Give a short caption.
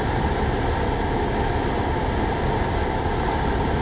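Steady drone of a Cessna 172 Skyhawk's piston engine and propeller in cruise, heard as cabin noise through the cockpit intercom.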